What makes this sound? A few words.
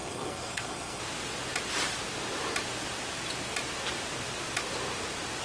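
fire alarm strobe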